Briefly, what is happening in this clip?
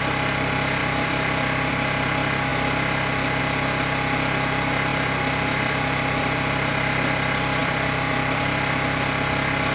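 An engine running steadily at idle: a constant hum with several steady tones and no change in speed.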